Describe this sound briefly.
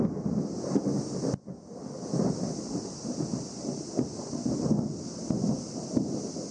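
Thunder rumbling.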